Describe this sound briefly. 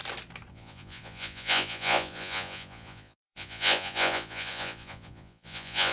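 Trading card packs being torn open one after another.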